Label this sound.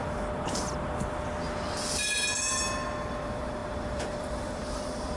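tram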